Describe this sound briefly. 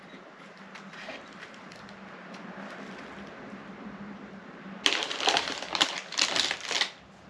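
Hand-work handling noises at a craft table: scattered rustles, taps and clicks as small craft pieces and a cordless hot glue gun are handled.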